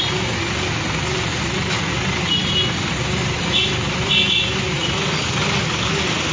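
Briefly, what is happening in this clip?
Hydra crane's diesel engine running steadily at close range.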